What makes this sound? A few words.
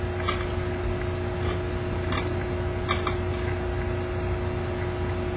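brush and bowl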